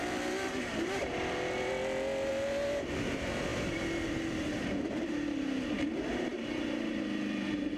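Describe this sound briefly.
1972 Tecno PA123/3 Formula 1 car's 3-litre flat-12 engine heard on board, under load and rising and dropping in revs again and again as the car accelerates and lifts around the circuit.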